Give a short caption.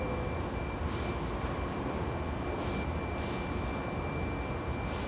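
Bakery production machinery running in the factory: a steady noise with a constant high whine.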